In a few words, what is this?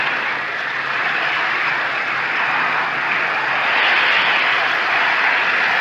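sea waves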